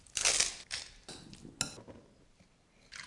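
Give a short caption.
Close-up kitchen food-prep sounds: knocks and clinks of ingredients dropping into a glass bowl and of knife work.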